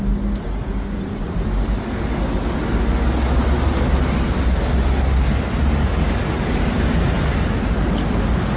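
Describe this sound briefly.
Outdoor city street noise: a steady low rumble of road traffic with faint, indistinct voices.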